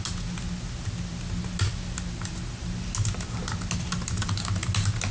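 Typing on a computer keyboard: faint, irregular key clicks in quick runs, with one louder keystroke about one and a half seconds in.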